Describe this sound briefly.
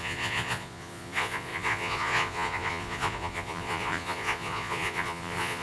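Continuous typing on an Abko AR87 mechanical keyboard with fully lubed Aliaz switches: a quiet, fast run of key presses with a few brief pauses.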